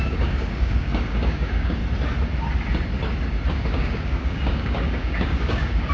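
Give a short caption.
A long freight train of open coal wagons rolling past, with steady wheel rumble and repeated clattering of wheels over rail joints.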